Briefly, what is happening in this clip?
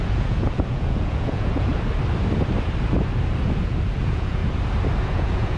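Car driving slowly on a dirt road: a steady low rumble of tyre and wind noise, with scattered light knocks from the wheels going over the rough surface.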